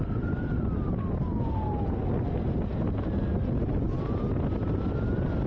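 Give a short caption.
Police car siren wailing.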